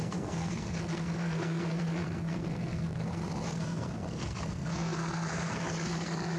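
An engine running steadily, giving a constant low hum over a hiss of noise.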